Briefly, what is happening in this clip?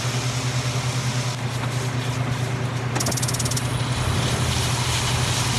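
Mushrooms and onions sizzling in a frying pan over a steady low hum.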